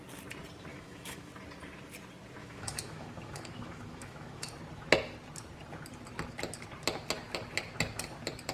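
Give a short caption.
A metal utensil tapping and clinking against a glass measuring beaker while beaten egg and chopped enoki mushrooms are mixed, in a fast run of light taps.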